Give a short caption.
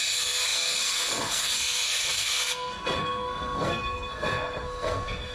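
Baldwin 4-6-0 steam locomotive No. 40 pulling away.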